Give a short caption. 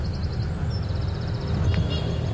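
Outdoor golf-course ambience: birds chirping and giving short rapid trills over a steady low rumble.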